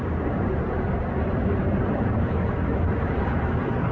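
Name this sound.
bird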